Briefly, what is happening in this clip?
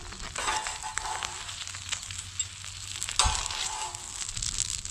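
An egg frying on a domed metal griddle over an open wood fire, with a metal spatula scraping and tapping across the griddle as the egg is turned, and the fire crackling underneath.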